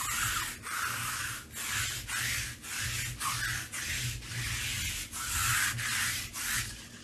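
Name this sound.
card box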